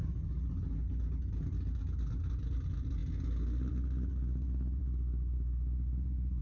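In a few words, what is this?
car engine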